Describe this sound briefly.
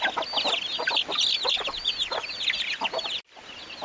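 Chickens clucking, with dense high-pitched chirping running throughout and lower calls mixed in. The sound drops out briefly a few times.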